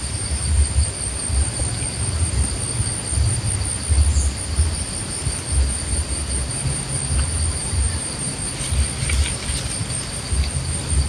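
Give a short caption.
Steady high-pitched chirring of insects, with a low, uneven rumble on the microphone underneath.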